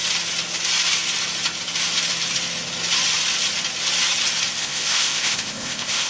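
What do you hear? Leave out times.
Tractor-driven fodder blower running steadily: a dense rushing hiss of air and cut grass being blown, over the steady hum of the tractor engine driving it.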